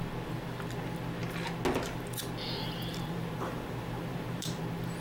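A single sharp knock about two seconds in, as a plastic pitcher is set down on a table, with a few fainter clicks around it. A steady low hum runs underneath throughout.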